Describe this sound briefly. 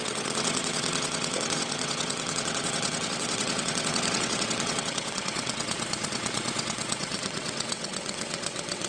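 Home-built twin-cylinder horizontally opposed spark-ignition model engine (7/8-inch bore, 3/4-inch stroke, cast-iron cylinders) spun over with an electric drill on the crankshaft.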